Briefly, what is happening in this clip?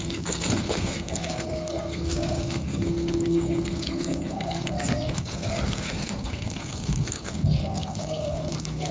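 Guinea pigs chewing raw carrot slices, with many small, sharp crunches scattered throughout and short, soft guinea pig calls now and then.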